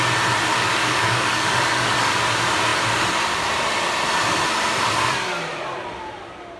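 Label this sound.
leaf blower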